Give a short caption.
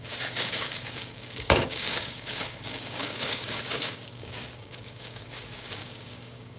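Plastic produce bag crinkling as long eggplants are unwrapped.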